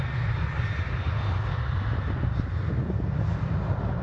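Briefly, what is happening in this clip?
Boeing 737-700's CFM56-7B turbofan engines at take-off power.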